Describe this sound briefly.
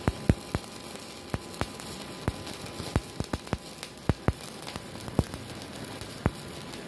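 Stick-welding arc crackling and spitting steadily as a 4 mm LB-52U low-hydrogen electrode burns at about 137 amps from an inverter welder, the arc running without going out.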